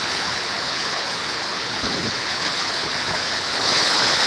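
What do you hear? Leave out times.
Flood-swollen Saptakoshi River pouring through the Koshi Barrage past its concrete piers: a steady, loud rush of turbulent water.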